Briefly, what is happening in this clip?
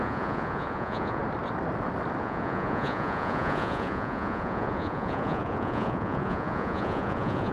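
Wind rushing loudly over a nose-mounted onboard camera on a ParkZone Radian RC glider in flight: a steady airflow hiss that swells and eases a little, with no motor whine, as the plane glides. Faint light ticks come through now and then.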